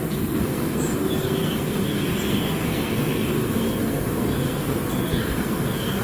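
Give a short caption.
Small birds calling with short, high notes that slide downward, repeated irregularly, over a steady low background rumble.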